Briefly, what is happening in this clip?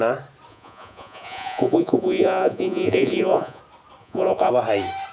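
A man talking in short phrases with pauses between them.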